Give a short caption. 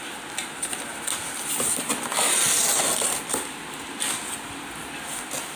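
Cardboard shipping box being opened by hand.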